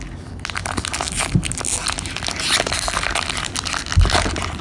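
Foil wrapper of a Magic: The Gathering booster pack crinkling and tearing as it is ripped open by hand, starting about half a second in as dense crackling, with a louder crackle about four seconds in.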